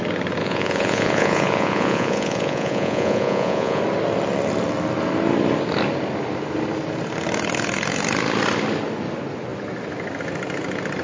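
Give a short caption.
A procession of motorcycles and other vehicles passing, many engines overlapping and rising and falling in pitch as they go by, with horn toots.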